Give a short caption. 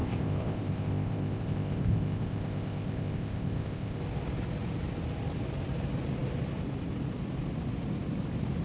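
JCB backhoe loader's diesel engine running steadily as the machine drives through shallow river water.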